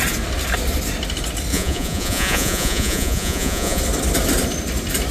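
Freight cars rolling past on the rails: a steady rumble of steel wheels, with scattered short clanks and clicks.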